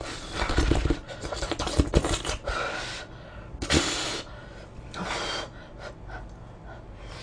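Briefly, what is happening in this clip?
A person eating grilled pork belly close to the microphone.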